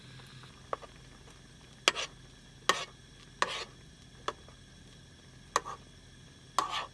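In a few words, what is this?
stirring pan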